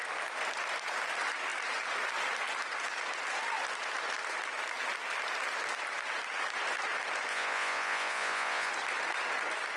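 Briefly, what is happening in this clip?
Audience applauding steadily, the dense patter of many hands clapping at once.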